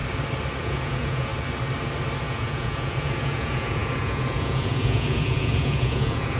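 Gas furnace firing in heat mode: the draft inducer motor and the lit burners running as a steady low rumble with a faint hum, the blower not yet on. It grows a little louder about two-thirds of the way through.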